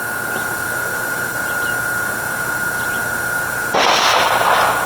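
A single gunshot about four seconds in, ringing out for about a second before fading.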